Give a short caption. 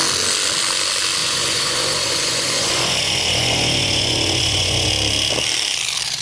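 Small cordless reciprocating saw cutting through a hard black plastic bumper trim piece.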